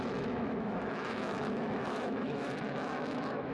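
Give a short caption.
Eurofighter Typhoon's twin EJ200 turbofan jet engines in a flying display, afterburners lit, a loud continuous jet noise with slowly sliding pitch as the jet passes.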